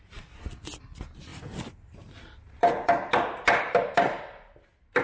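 Small hammer striking the underside of a rusty Mk1 Mazda MX5, knocking off thick underseal and surface rust to check the metal beneath. After some faint scraping, a quick run of sharp, ringing metallic strikes, about four a second, then a brief pause and more strikes near the end.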